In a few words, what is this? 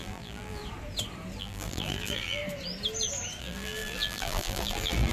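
pigeon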